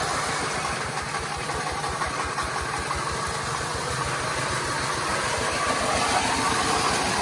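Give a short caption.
Stationary diesel engine on a tractor-converted farm cart running steadily under load with a rapid, even knocking beat, as the single-axle-drive cart labours along a slippery rain-soaked road with a load of coffee sacks.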